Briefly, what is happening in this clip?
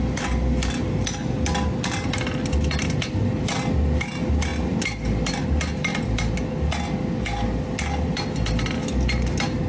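Farriers' hammers striking steel: many quick, irregular ringing strikes of varying loudness from several hammers overlapping, over a faint steady hum.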